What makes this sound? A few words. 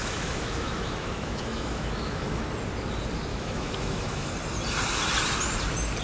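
waves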